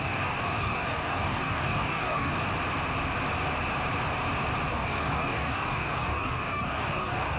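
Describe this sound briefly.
Steady cabin noise of a 1946 Aeronca Champ in flight on a landing approach: the engine and propeller running with the rush of wind, at an even level throughout.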